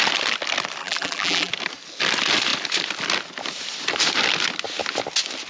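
Salt and pepper shaken over fish fillets in aluminum foil, in several short bursts of gritty hiss, with a sharp click near the end.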